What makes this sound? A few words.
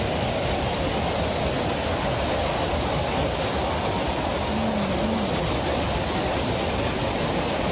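waterfall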